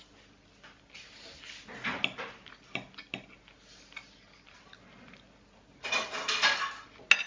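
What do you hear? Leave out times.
Metal fork clinking and scraping on a plate while eating, in short, irregular clicks.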